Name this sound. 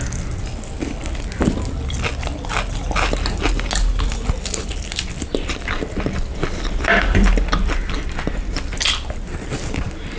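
eating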